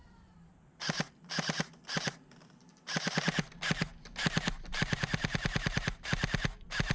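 Airsoft rifle firing on full auto: a few short bursts about a second in, then longer fast strings of shots at roughly a dozen a second.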